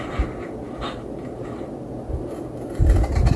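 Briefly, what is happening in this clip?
Scissors cutting paper: a few faint, scattered snips and clicks.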